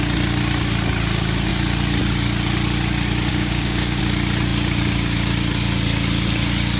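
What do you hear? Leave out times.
Engine of a long wooden river boat running steadily at cruising speed, holding one pitch, with the hiss of water rushing past the hull.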